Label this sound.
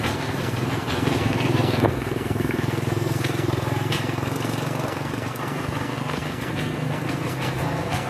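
engine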